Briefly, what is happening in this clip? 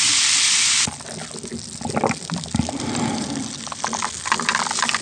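Close-up crunching of pickled chicken-radish cubes being chewed.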